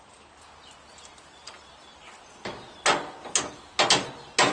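Bolts being driven into a truck's leaf spring shackle: a string of about six sharp metal-on-metal knocks, each ringing briefly, starting about two and a half seconds in at roughly two a second.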